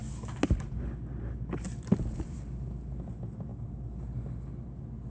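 Pen writing on paper: soft scratching strokes, with a couple of sharper taps about a half and one and a half seconds in, over a steady low hum.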